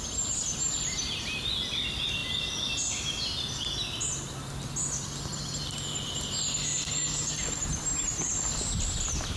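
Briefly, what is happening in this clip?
Small songbirds chirping and singing on all sides in a mountain meadow.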